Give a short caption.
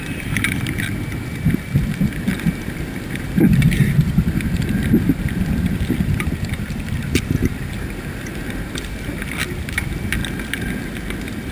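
Muffled underwater sound picked up through a GoPro's dive housing: a low, swelling rumble with scattered sharp clicks and knocks.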